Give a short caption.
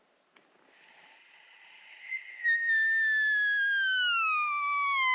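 A sika deer single call.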